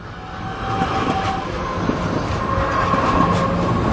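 Train running, heard from inside a passenger car: a steady rumble with a faint whine and occasional clicks, fading in and growing louder.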